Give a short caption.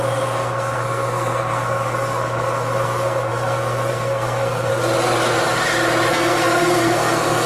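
Metal-cutting bandsaw running steadily with its blade sawing through a steel screwdriver shank.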